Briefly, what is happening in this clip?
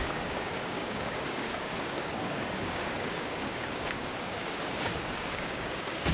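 River rapids rushing and splashing around a kayak, heard close to the water.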